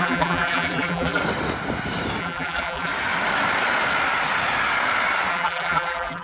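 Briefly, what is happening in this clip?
An SBB electric locomotive and a long train of covered freight wagons pass close by: a loud rush of wheels on rail with the clickety-clack of wheels over the rail joints.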